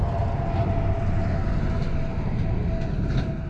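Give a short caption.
A road vehicle passing on the nearby highway bridge: a steady drone over a low rumble.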